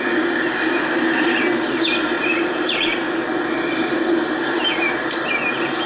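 Short high chirps from a small animal, a few around one and a half to two and a half seconds in and again about five and a half seconds in, over a steady background hiss, with a brief louder hiss near the end. No thunder is heard.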